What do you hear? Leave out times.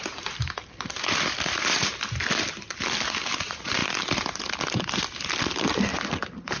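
Small plastic bags of diamond-painting drills crinkling as they are picked up and handled, in stop-start spells of rustling with short pauses.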